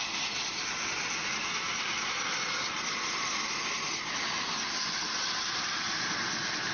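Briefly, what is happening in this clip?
Sawmill band saw running and ripping lengthwise through a fresh wooden log: a steady hiss of the blade cutting through wood, with the machine's hum beneath it.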